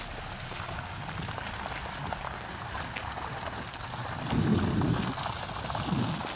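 Water gushing steadily out of a pump's outlet pipe and splashing onto the ground, with a louder low rumble about four and a half seconds in.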